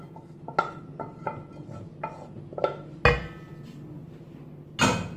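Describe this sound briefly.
Metal utensil scraping and tapping against a metal pot and a large metal baking pan as food is scooped out: a run of small clinks and taps.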